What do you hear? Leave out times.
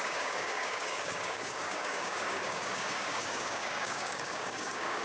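Tinplate model train running on three-rail track, heard up close from its last wagon: a steady metallic rolling clatter of wheels on the rails.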